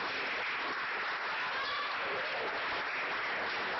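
An audience applauding steadily, heard on a worn VHS recording with dulled high end.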